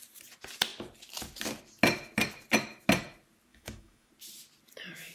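Oracle cards being dealt one after another onto a table: a quick run of about ten light slaps and taps of card on card and tabletop, then soft rustling of cards near the end.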